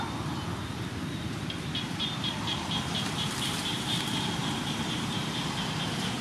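Outdoor ambience with a steady low rumble. About two seconds in, a fast series of short, high chirps on one pitch begins, about five a second, and runs until near the end.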